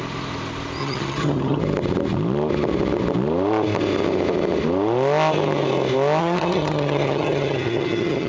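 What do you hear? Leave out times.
BMW M3 Touring's twin-turbo straight-six revved through its DD Customs aftermarket exhaust: a string of throttle blips that rise and fall in pitch.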